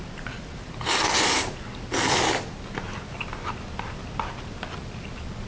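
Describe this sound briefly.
A person eating miso ramen: two loud slurps from the bowl held at the mouth, one right after the other, with quiet chewing and small mouth clicks around them.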